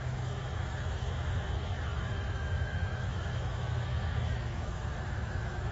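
Corded electric horse clippers buzzing with a steady low hum as they cut through a miniature horse's long coat.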